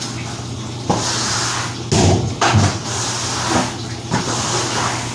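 Cleaning noises in a small tiled room: a loud, sharp knock about two seconds in and a lighter one half a second later, amid stretches of swishing.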